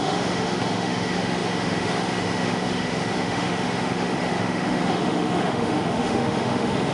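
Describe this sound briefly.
A small engine running steadily at a constant speed, an even drone that does not change.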